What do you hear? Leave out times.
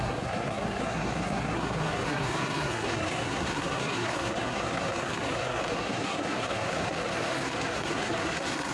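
Outdoor ambience of people talking.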